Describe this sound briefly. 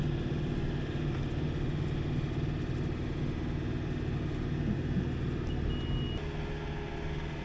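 John Deere 4052R compact tractor's diesel engine running steadily under load, heard from inside the cab, with a PTO-driven rotary cutter mowing dry grass.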